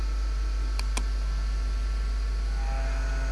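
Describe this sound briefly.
Steady low electrical mains hum, with computer mouse clicks in three quick pairs as lines are drawn in CAD software.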